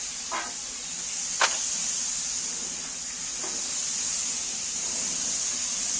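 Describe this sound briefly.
Compressed-air gravity-feed spray gun spraying paint onto a car bonnet.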